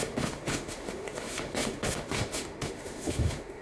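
A deck of tarot cards being handled and shuffled by hand: an uneven run of short card snaps and slaps, about a dozen.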